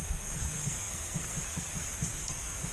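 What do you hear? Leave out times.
Z-axis carriage of a 3018 CNC knocking as the spindle is rocked back and forth by hand: dull, quick, irregular knocks from the play still left between the new Z-axis bearings and their 8 mm rods.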